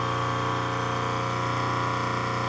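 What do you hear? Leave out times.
A watermaker's AC electric motor drives a stainless steel Cat high-pressure pump, running with a steady, unchanging hum.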